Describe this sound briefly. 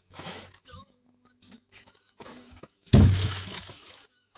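Firewood log rounds being loaded into the back of a vehicle: a run of knocks and scrapes as the logs are shifted.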